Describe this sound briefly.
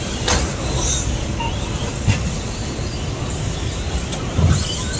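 Electric RC stadium trucks racing over an artificial-turf track: thin motor whines rising and falling, with a few sharp knocks.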